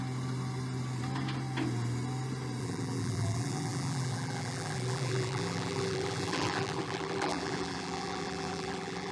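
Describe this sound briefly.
An engine running steadily at an even pitch.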